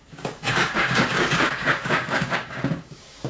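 A knock, then popped popcorn and sugar shaken in a lid-covered bowl, a dense rattle for about two and a half seconds, with a little more rattling near the end.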